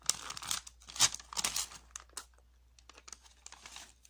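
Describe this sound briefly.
Notebook paper crinkling and tearing in irregular bursts as a baby grabs and pulls at the pages of a spiral-bound notebook.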